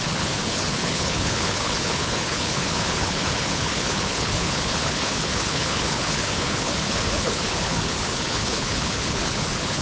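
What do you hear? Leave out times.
Steady rush of a waterfall and stream.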